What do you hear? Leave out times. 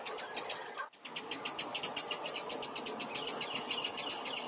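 Eurasian wren giving its alarm call.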